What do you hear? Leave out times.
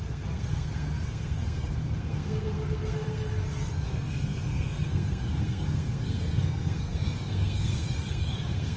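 D19E diesel-electric locomotive's engine running with a steady low hum that slowly weakens.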